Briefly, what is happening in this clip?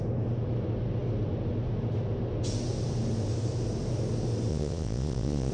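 Steady low rumble of a paint spray booth's air-handling fans, with the hiss of a compressed-air spray gun laying paint.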